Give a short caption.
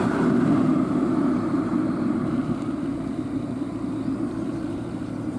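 Road traffic.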